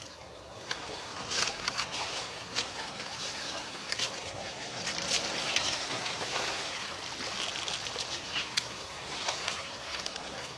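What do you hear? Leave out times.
Small waves lapping against a pebble-and-rock river shore, with scattered sharp clicks and crunches.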